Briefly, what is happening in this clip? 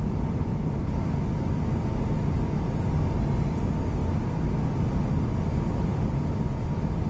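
Steady cabin noise inside an Airbus A350-900 descending to land: a low rumble of engines and airflow.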